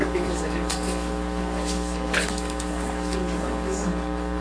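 Steady electrical mains hum, with faint voices chatting in the room and a few light clicks.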